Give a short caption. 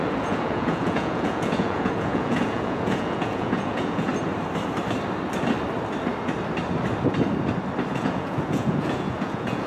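A MARC commuter train running by, with a steady rumble from its bilevel coaches.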